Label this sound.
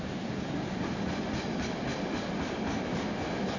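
freight train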